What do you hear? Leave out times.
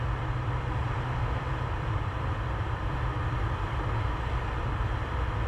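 Air Tractor 502XP's Pratt & Whitney PT6A turboprop engine and propeller running at flight power, heard inside the cockpit as a loud, steady, deep drone mixed with the rush of air.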